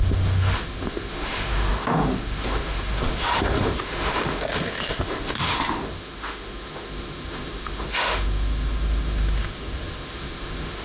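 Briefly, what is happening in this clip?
Hand pliers clicking and rustling as they work on a cable.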